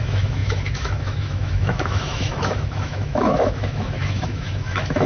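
Badminton bag being handled: faint rustling of the straps and clicks of buckles and clips over a steady low hum. Two short vocal sounds stand out, one about three seconds in and one at the very end.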